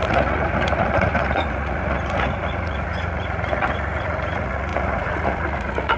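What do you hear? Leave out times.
Massey Ferguson 260 Turbo tractor's diesel engine running steadily as it moves off with its rotavator.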